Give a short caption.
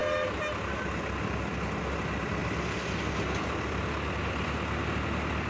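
Farmtrac tractor diesel engine running steadily as the tractor drives along the road.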